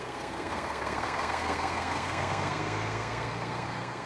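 City bus driving past: a steady low engine hum under road noise that swells around the middle and fades away toward the end.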